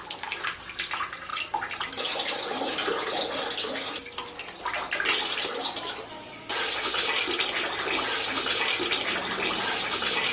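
Running water splashing irregularly, then about six and a half seconds in changing abruptly to a steadier, louder rush of water.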